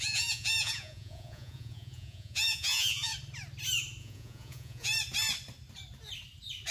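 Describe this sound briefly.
Red-breasted parakeets calling.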